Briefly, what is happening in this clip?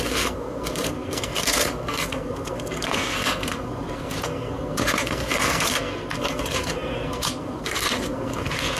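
Aluminium foil crinkling and crackling in irregular bursts as a baked foil packet is pulled open by hand.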